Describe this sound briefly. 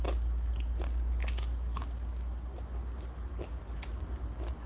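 Close-miked chewing of crunchy sesame seeds mixed with passion fruit: many irregular sharp crunches and crackles.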